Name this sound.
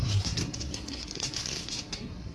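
plastic bag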